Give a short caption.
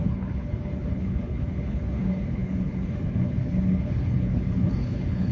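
A train running in the station.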